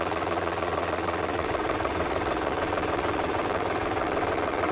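Solis Yanmar 5015 tractor's diesel engine idling steadily.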